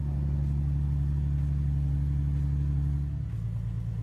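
Nissan 370Z Nismo's 3.7-litre V6 running just after being started following an oil change. It runs steadily, then drops to a lower pitch a little after three seconds in.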